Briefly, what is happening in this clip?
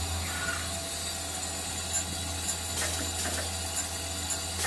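Automatic ball diamond-cutting machine running a faceting cycle on a gold bead.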